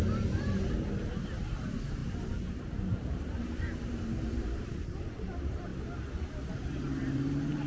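Road traffic: a line of cars driving slowly past, their engines giving a steady low rumble, with one engine rising in pitch as it revs about seven seconds in and again at the end. Crowd voices mix in.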